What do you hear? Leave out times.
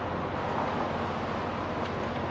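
Steady, loud street traffic noise, with vehicles running close by.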